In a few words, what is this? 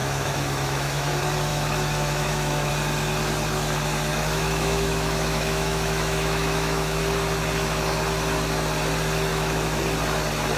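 paramotor engine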